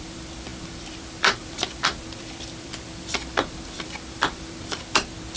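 A stack of chromium Prizm trading cards being flipped through by hand, with about a dozen sharp clicks and snaps at irregular spacing from about a second in, over a faint steady hum.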